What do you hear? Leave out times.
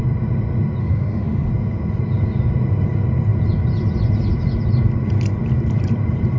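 Motor-driven potter's wheel spinning, giving a steady low rumble with a faint steady hum, while a clay lid is thrown on it.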